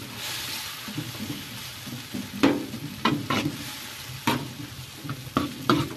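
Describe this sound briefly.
Chicken pieces sizzling in a large black pan on a wood stove, a steady frying hiss. Through it, a utensil scrapes and knocks against the pan about a dozen times as the pieces are stirred and turned.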